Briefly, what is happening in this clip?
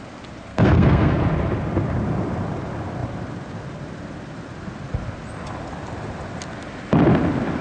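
Aerial fireworks shells bursting.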